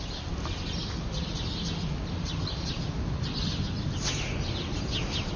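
Small birds chirping repeatedly in quick short calls, over a steady low hum of outdoor background noise.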